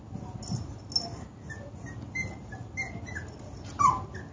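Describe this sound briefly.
Small puppy whimpering: faint, short high squeaks.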